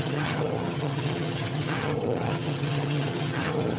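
GM alternator spun on a bench tester and full-fielded from a battery, running with a loud growling sound over a steady hum, surging about every second and a half. The growl is the sign of a bad bridge rectifier; a grounded or shorted stator can also growl.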